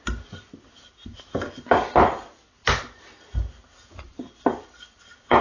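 Wooden rolling pin rolling out a ball of milk-bread dough on a worktop: a string of irregular knocks and short rolling strokes, the loudest about two seconds in.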